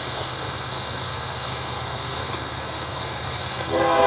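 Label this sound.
train horn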